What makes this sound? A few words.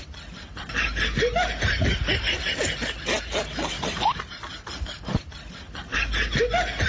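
laughter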